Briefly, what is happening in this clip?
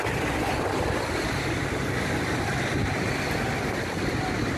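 Wind buffeting the microphone: a steady, dense rumble without any distinct events.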